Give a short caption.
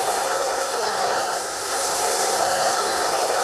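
DeWalt D28730 14-inch abrasive chop saw, its 2300 W motor running under heavy load as the cut-off wheel grinds through thick steel.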